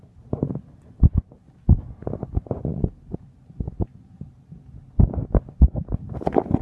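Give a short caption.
Irregular low thumps and rumbles against the camera's microphone.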